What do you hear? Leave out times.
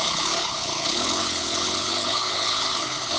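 Dirt bike engine running continuously along a trail, its revs rising and falling with the throttle.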